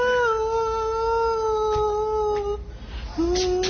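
A man singing unaccompanied, holding one long high note that wavers and sinks slightly for nearly three seconds. After a brief breath he holds a second, lower note.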